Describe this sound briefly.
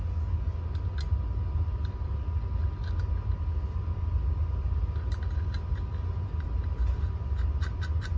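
Light metallic clicks, clinks and scrapes of a Ford alternator's fan, pulley and small shaft-end parts being fitted onto the shaft by hand.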